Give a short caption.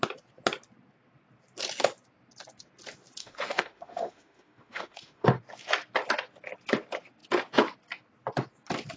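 Plastic wrapping on sealed trading-card product crinkling and tearing under the hands, in irregular crackles and rustles.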